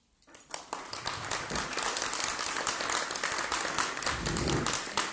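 Audience applause from many hands, starting about half a second in and quickly building to a steady, dense clapping that eases slightly near the end.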